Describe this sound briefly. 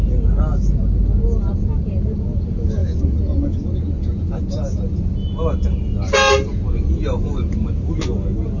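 Steady low rumble of a Yutong Nova coach on the move, heard from inside the cabin.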